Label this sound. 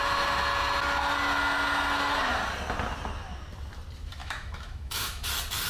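heat gun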